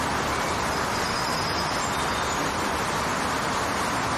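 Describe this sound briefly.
Waterfall, water falling in a steady, even rush.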